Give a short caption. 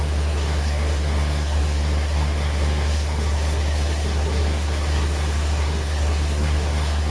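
Large band sawmill running as it saws through a gayam tree log: a loud, even sound with a strong low hum beneath a steady hiss.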